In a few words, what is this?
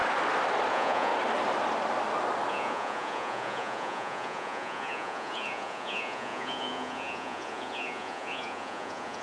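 bird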